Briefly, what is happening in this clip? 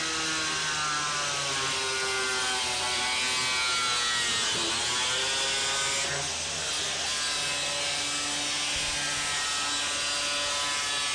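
Small corded angle grinder with a cut-off disc cutting through the fiberglass of an aircraft engine cowling, trimming it along a marked line: a steady motor whine over a gritty cutting hiss.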